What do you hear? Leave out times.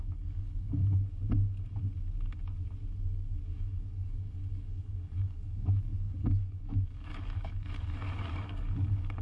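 Car driving through hurricane wind and rain.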